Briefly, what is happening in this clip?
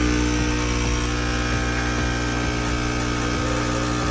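Capsule espresso machine's pump buzzing steadily while it brews a shot into the cup.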